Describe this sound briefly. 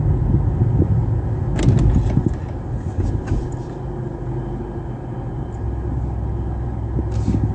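Car cabin noise while driving slowly.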